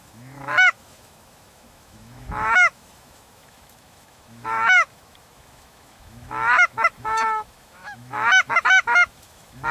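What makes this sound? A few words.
goose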